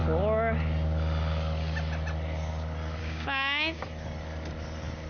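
A child's high voice counting wraps aloud, two drawn-out words about a second and about three and a half seconds in, over a steady low hum.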